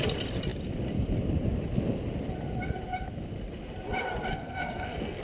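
Downhill mountain bike rattling and jolting over a rough dirt trail, with tyre noise and wind rush on a helmet-mounted camera. Twice, about three seconds in and again just past four seconds, a short pitched squeal sounds as the rider brakes, typical of disc brakes.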